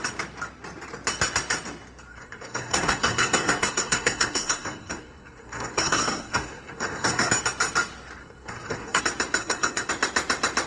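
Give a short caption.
Hydraulic rock breaker on a Komatsu PC70 excavator hammering hard rock boulders.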